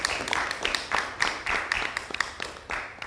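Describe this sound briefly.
Audience applauding.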